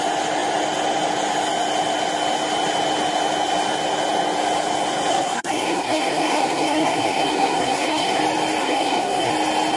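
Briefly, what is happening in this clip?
Homemade gas forge running: a steady rush of burner flame and forced air.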